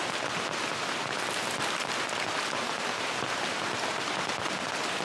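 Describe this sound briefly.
Rainforest rain falling.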